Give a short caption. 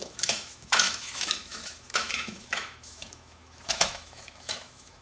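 Card stock and paper-crafting tools being handled while a mat is measured and trimmed.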